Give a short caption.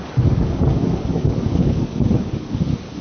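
Thunderstorm: steady heavy rain with rolling thunder.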